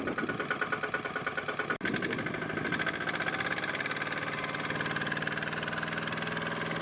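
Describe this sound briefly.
Kubota RT120 walking tractor's single-cylinder diesel engine starting up.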